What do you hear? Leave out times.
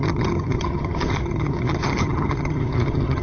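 Wind rushing over the microphone of a bicycle moving at speed, a steady low rumble, with frequent sharp ticks and rattles from the bike over the trail surface.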